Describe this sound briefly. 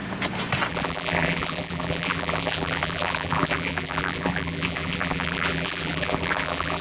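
Welsh corgi gnawing and chewing a rawhide chew, giving irregular crunches and sharp clicks of teeth on the hide.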